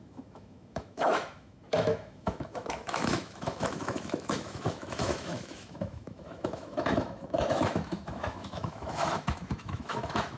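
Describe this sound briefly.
Cardboard trading-card mega box being torn open and handled, with several sharp snaps and rips.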